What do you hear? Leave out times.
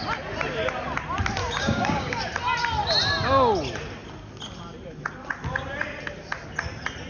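Basketball bouncing on a hardwood gym floor during play, with players' voices echoing around the hall.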